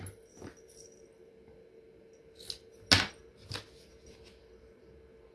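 A few short light knocks and clicks of things being handled and set down during crafting work, the loudest a little past two and a half seconds in, over a faint steady hum.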